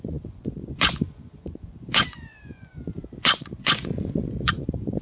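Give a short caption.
Semi-automatic .22 rifle firing subsonic rimfire rounds through a three-baffle JK Armament 155R MST kit suppressor: seven suppressed shots at uneven intervals, the last one weaker, over a steady low rumble. From behind the gun, much of the noise seems to come from the action cycling, though the shooter is not sure of this.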